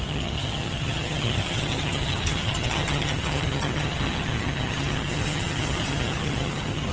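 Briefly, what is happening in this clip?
Steady outdoor road-traffic noise, a low rumble under a hiss.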